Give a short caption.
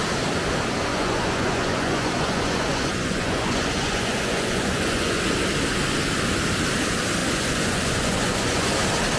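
Waterfall cascading down rock chutes: a steady, even rush of falling water.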